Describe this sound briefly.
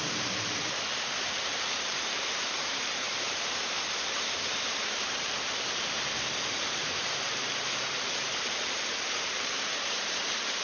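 Waterfall rushing steadily.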